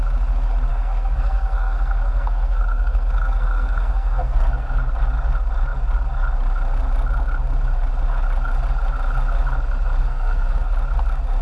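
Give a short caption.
Sportfishing boat's engines running at a steady drone, with no change in pace.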